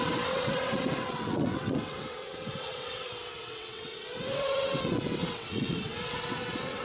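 Lumenier QAV 250 quadcopter's brushless motors and propellers whining steadily in flight, the pitch wavering slightly as the throttle changes. Low gusts of wind buffet the microphone a few times.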